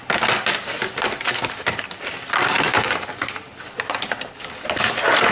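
Packaging being handled: irregular clicks and crinkling rustles of plastic wrap and cardboard, loudest about two seconds in and again near the end.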